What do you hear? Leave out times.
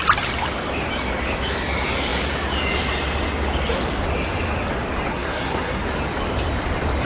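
Shallow gravel-bedded woodland stream trickling, loud and close.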